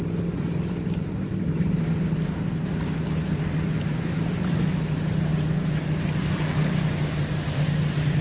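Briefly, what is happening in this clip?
Motorboat engines running in a steady low drone as several boats cruise past on the lake.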